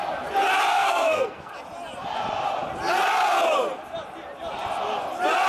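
Football crowd chanting in unison: a short shouted call by many voices, repeated three times about every two and a half seconds, with lower crowd noise in between.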